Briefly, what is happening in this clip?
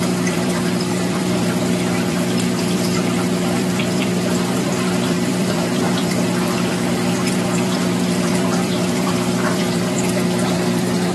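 Saltwater aquarium running: steady sound of circulating water with a constant low hum from the tank's pumps.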